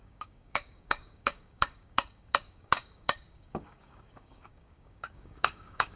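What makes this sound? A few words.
hammer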